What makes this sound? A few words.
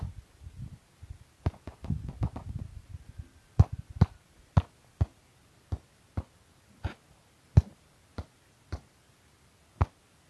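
handling noise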